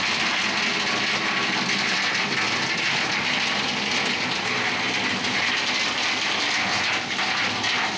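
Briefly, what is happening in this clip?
Steady rushing and splashing of floodwater as auto-rickshaws and motorbikes drive through a flooded street, with vehicle motors running beneath it.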